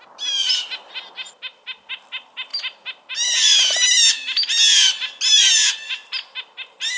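Small songbirds giving mobbing calls at a marten: a fast series of short, sharp chips broken by several harsher scolding calls. It is the alarm raised at a predator.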